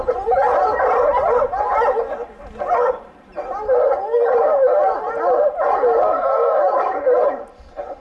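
A pack of hounds baying continuously at a mountain lion treed above them, with long overlapping bawls and brief lulls; this is the sound of hounds barking treed.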